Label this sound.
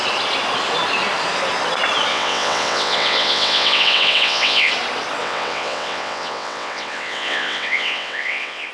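birds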